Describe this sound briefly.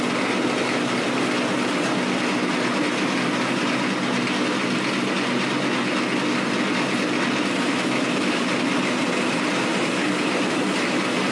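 Metal lathe running steadily under power feed while the turning tool cuts the outside of a metal shaft: an even, unbroken mechanical running noise from the machine and the cut.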